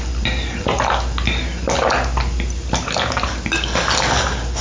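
Eating sounds: a utensil clicking and knocking against a food container, a dozen or so short taps spread unevenly, with soft mouth sounds between.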